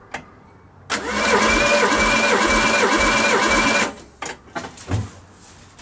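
Ford Pinto four-cylinder engine cranked over by its starter motor for about three seconds with the spark plugs out for a compression test, a steady whir with an even beat of compression strokes about two and a half times a second, stopping abruptly. The owner suspects the battery is failing. A few short clicks come before and after the cranking.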